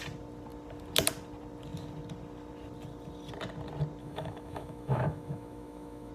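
Sharp clicks and taps from handling a metal bottle-can of coffee. The loudest is a quick double click about a second in, with smaller clicks between about three and a half and five and a half seconds in, over a faint steady hum.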